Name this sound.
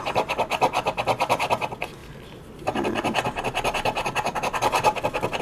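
scratch-off ticket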